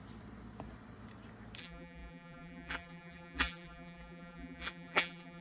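Hands putting down a colouring marker and a paper leaf on the craft mat: a handful of light, sharp clicks and taps in the second half, the sharpest a little past halfway, over a low room hum.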